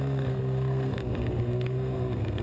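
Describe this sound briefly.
Snowmobile engine running hard on a top-speed run, with wind rushing over the microphone. Its pitch dips briefly several times as the throttle eases.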